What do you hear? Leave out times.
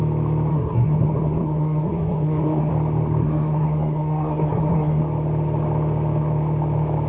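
Outboard motor running steadily at speed, pushing an aluminium fishing boat across open water, with an even drone that holds one pitch.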